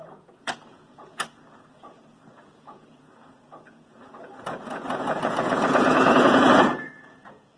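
Brother Persona PRS100 single-needle embroidery machine starting a design: two sharp clicks, then faint ticking, then rapid stitching that grows louder for about two seconds and stops abruptly. It stops because the upper thread broke, the out-of-the-box tension being too tight.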